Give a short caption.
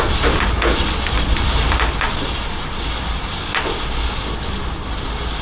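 Rain falling and dripping off a roof edge.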